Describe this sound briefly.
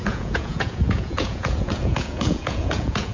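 Rumble inside an MRT train pulling into a station.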